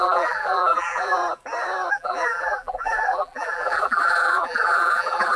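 White-breasted waterhens calling: a rapid, continuous run of croaking notes, about three a second, growing louder and harsher in the last two seconds.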